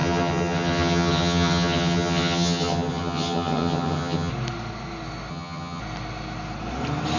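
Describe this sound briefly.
Diesel engine of a W130 wheel loader running from inside the cab, revving up and easing off as the machine works the bucket through brush.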